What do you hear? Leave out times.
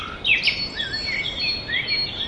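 Songbirds chirping and twittering.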